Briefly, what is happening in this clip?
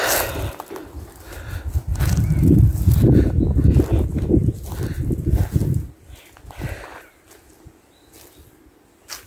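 Footsteps on a woodland path littered with dry leaves and twigs, with scattered small cracks and rustles.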